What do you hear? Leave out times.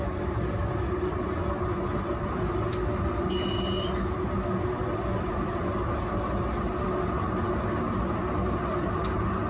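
Melbourne A2-class tram running along street tracks, heard from the driver's cab: a steady rumble with a faint steady whine that slowly grows louder.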